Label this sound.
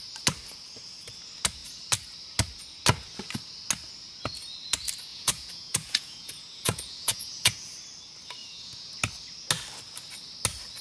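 machete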